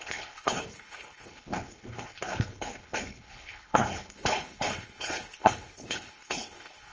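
Metal spatula stirring and scraping in an aluminium kadai, with many irregular clinks and scrapes, while oil sizzles steadily around frying dried red chillies, mustard seeds, chana dal and urad dal: the tempering (popu) being fried.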